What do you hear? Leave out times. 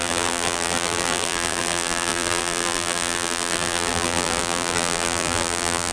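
Steady rushing of a river, an even wash of water noise.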